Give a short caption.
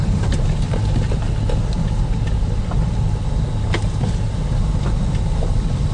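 A Dacia Duster driving over a rough dirt and gravel track, heard from inside the cabin: a steady low engine and road hum with scattered clicks and knocks.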